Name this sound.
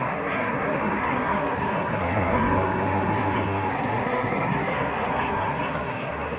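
road traffic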